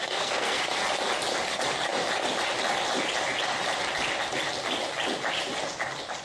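Audience applauding: many hands clapping together. It starts suddenly, holds steady, and dies away near the end.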